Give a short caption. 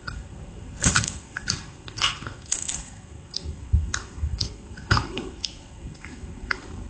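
Red slime being kneaded, squeezed and poked between fingers, giving irregular sticky clicks and pops, some much louder than others.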